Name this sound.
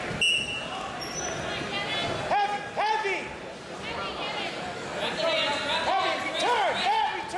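shoe squeak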